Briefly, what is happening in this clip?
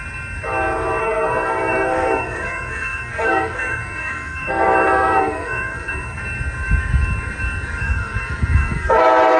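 COASTER diesel locomotive's horn sounding in two series of long and short blasts for the grade crossing.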